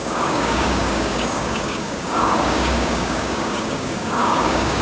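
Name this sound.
rowing machine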